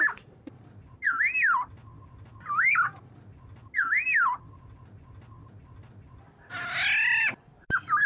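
Oriole (kepodang) calling: short, fluty whistled phrases that rise and fall, repeated every second or so, with one harsher, nasal squawk about three quarters of the way through.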